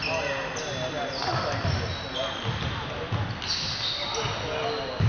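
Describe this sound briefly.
Table tennis balls clicking off tables and paddles, many short high-pitched ticks at uneven spacing from more than one table at once, mixed with a few dull thumps.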